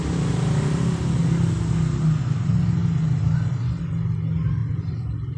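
A motor vehicle's engine running nearby, a steady low drone that fades toward the end.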